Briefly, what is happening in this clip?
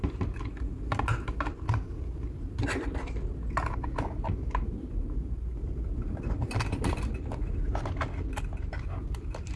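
Scattered plastic clicks as the toy excavator is handled.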